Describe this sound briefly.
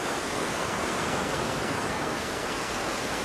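Ocean surf.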